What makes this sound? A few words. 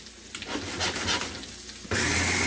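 food chopper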